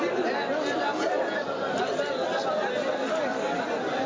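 Men's voices talking over one another at once, crowd chatter with no single clear speaker.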